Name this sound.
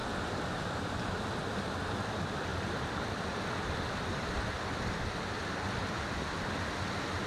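waterfall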